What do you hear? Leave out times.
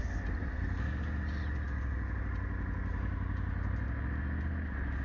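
Triumph Tiger 850 Sport's 888 cc inline-three engine running steadily as the motorcycle rolls slowly along at low speed.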